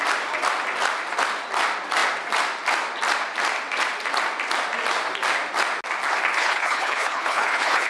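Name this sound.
applause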